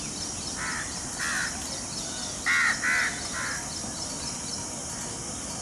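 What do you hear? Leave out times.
Indian peacock calling.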